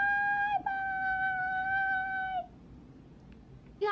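A child's voice holding a high, wordless sung note at a steady pitch: two long notes, the first breaking off under a second in and the second held until it stops near the three-second mark.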